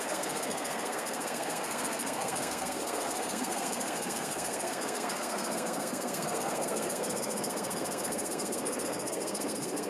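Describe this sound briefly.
Accucraft live-steam model of a Southern Pacific F-4 2-10-2 locomotive running with a steady hiss of steam and exhaust.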